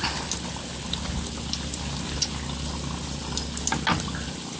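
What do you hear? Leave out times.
Battered banana fritters deep-frying in a pan of hot oil.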